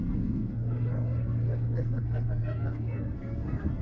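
Steady low drone in an airliner's cabin as it taxis after landing, the jet engines at idle, with voices talking over it.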